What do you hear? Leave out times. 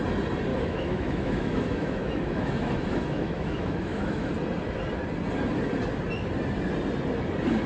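Freight train of CSX open-top hopper cars rolling slowly past close by: a steady, loud rumble of steel wheels on rail, with clickety-clack over the rail joints and a faint wheel squeal.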